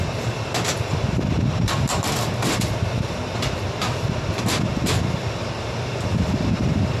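A string of sharp metal knocks and clicks from hand work on a sheet-metal air-conditioning duct, most between about a half and five and a half seconds in. Under them runs the steady low hum of air-conditioning machinery.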